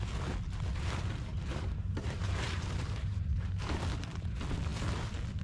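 Woven polypropylene sacks rustling and crinkling in irregular swishes as they are handled and smoothed flat, over a steady low rumble.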